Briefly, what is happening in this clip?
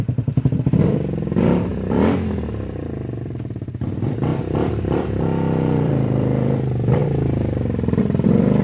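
Cruiser motorcycle engine running after being started, its note rising and falling with the throttle as the bike is ridden.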